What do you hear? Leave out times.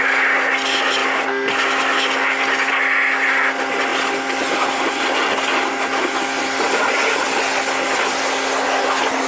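Pressure washer running with a steady hum, its high-pressure jet hissing against the tractor's tyres and panels, the spray noise swelling and fading as the lance moves.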